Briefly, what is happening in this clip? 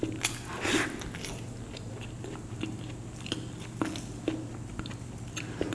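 A person eating close to the microphone.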